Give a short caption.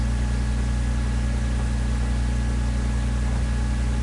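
Steady low electrical hum with a faint high-pitched whine above it, unchanging throughout.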